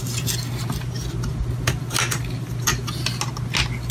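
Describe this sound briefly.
Scattered light clicks and taps of hard plastic goggle housing parts being handled and fitted, a few sharper knocks among them, over a steady low hum.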